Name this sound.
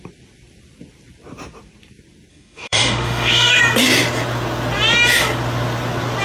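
cat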